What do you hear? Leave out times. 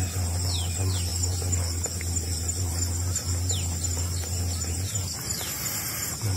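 Insects chirring steadily at a high pitch.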